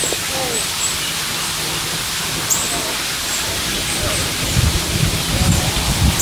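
Outdoor ambience by a pond: a steady hiss with scattered faint, high, short chirps of small birds. A low rumble comes in about two-thirds of the way through.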